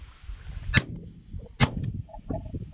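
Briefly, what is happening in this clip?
Shotguns fired at geese.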